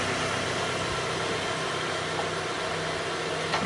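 Honda Element's 2.4-litre four-cylinder engine idling steadily, with a faint click about three and a half seconds in.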